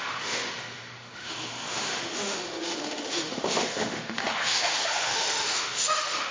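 R/C monster truck's motor whining and changing pitch as the truck drives over a concrete floor, with sharp knocks about halfway through as it hits a ramp.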